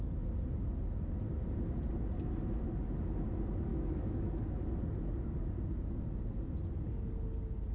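Cabin noise of an Airbus A321neo on its landing rollout, spoilers up: a loud, steady roar from its Pratt & Whitney geared turbofan engines and the wheels on the runway, swelling slightly about halfway through.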